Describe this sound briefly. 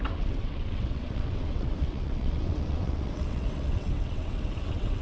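Wind rushing over the microphone on a fast downhill bicycle ride: a loud, steady low rumble with a rushing hiss.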